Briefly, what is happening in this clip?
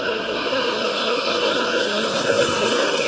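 Steady whirring of a large RC dump truck's electric gear motors running.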